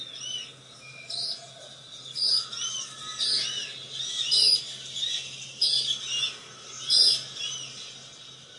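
Small birds chirping: short, high arched chirps and sharp chips in quick runs, repeated about once a second, over a faint steady low hum.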